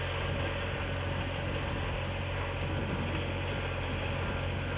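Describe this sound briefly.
Engine of a Sakpattana FourJet:S self-propelled crop sprayer running steadily as it drives across the field spraying, a constant low drone with an even hiss over it.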